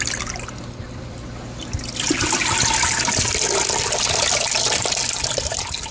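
Water pouring and trickling out of a SunSun canister filter's media tray as it is lifted out of the canister, running back down into the housing. It starts about two seconds in and keeps running steadily.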